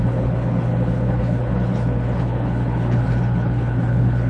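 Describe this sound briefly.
Running noise of a 500 series Shinkansen heard from inside the passenger car: a steady low hum and rumble, with the traction motors' whine falling slowly in pitch as the train brakes into a station.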